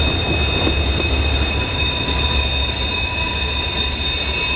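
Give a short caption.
Canadian Pacific freight train rolling past close by.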